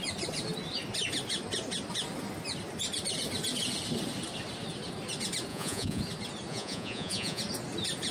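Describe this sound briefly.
Rose-ringed parakeet chattering in scattered bursts of quick, high chirps.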